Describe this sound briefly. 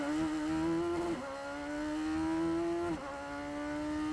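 Radical SR3 XX 1500 race car's engine at full racing effort, heard from the cockpit. The pitch climbs and falls several times through the lap, rising under acceleration, dropping sharply at gear changes, and sinking as the car brakes for corners.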